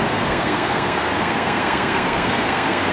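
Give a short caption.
Ocean surf breaking on a sandy beach: a steady, even rush of water noise with no distinct wave-by-wave surges.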